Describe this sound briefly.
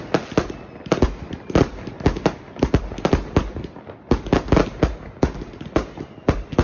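Fireworks display going off in a continuous barrage.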